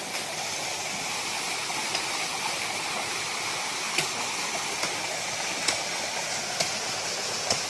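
Shallow stream of water running steadily over a carved stone riverbed and a small rocky cascade, with a few faint clicks scattered through the second half.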